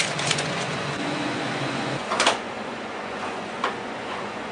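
Clear plastic vacuum bags crinkling as they are handled, then a couple of short knocks from a stainless reach-in kitchen refrigerator being opened.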